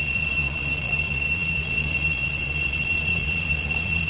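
A steady, high-pitched insect drone that holds one unchanging pitch, over a constant low rumble.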